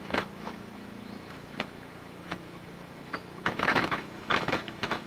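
Scattered soft clicks and rustles, thickest in a flurry about three and a half seconds in, of a bulbul moving about and fluttering against a wire-mesh bird trap.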